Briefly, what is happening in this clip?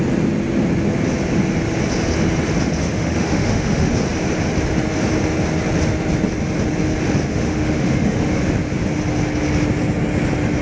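Wind rushing over the microphone of a Kawasaki Ninja 250R at highway speed, with the bike's parallel-twin engine holding a steady tone underneath.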